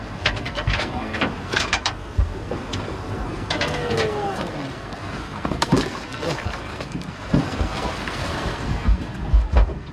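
Wind and sea noise around a small boat, with scattered knocks as a fish and gear are handled on the fibreglass deck.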